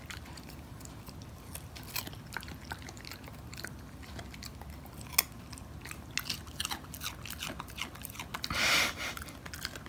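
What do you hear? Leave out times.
Pomsky puppy chewing a raw carrot: irregular crisp crunches, a few of them sharp and loud.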